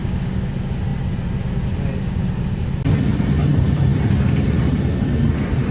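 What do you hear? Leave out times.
City bus running, heard from inside the cabin: steady low engine and road noise.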